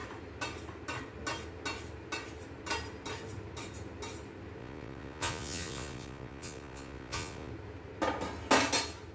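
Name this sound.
kitchen utensils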